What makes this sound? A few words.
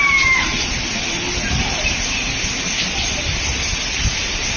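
animal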